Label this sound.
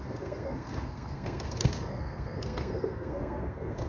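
pigeon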